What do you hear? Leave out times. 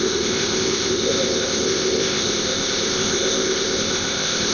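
Electric tattoo machine running with a steady buzz while in use on skin.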